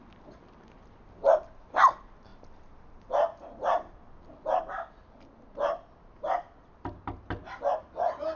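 Small curly-haired dog barking repeatedly: short sharp barks, starting about one and a half seconds in, often in pairs, then coming faster near the end. A quick cluster of sharp taps about halfway through.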